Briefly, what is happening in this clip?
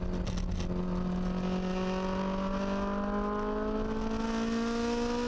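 Honda S2000's four-cylinder engine heard from inside the cabin, pulling up through the revs.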